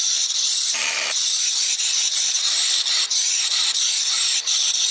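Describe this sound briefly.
Angle grinder with a sanding disc running steadily on the surface of a wooden slab, a high-pitched whine and hiss.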